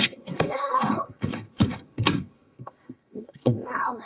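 A young child's high-pitched squealing and laughing in short bursts, falling away after about two and a half seconds to a few faint clicks.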